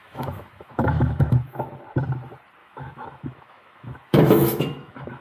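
Sheet metal duct parts being handled and pressed into shape by hand: irregular dull thumps and knocks, with one louder, sharper knock about four and a half seconds in.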